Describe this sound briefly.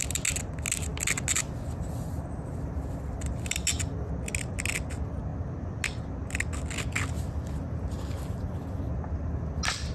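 Rhyolite biface being worked with an antler tool.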